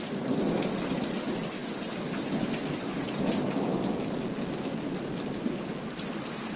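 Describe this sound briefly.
Steady rain with rolling thunder, with a few sharp drip clicks.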